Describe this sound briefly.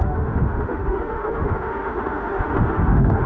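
Clear, shallow river running over stones, a steady rush of flowing water heard at the surface.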